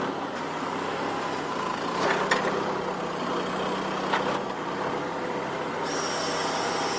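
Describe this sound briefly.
A New Holland L425 skid steer's four-cylinder Wisconsin engine running steadily while the machine works, with whining tones that rise and fall and a few sharp metal clanks.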